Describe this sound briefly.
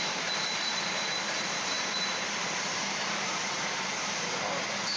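Automatic cup filling and sealing machine running, a steady mechanical noise as its mould plates of plastic cups advance.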